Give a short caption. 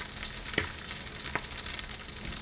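Ham slices and an egg with imitation crab sizzling steadily in a nonstick frying pan.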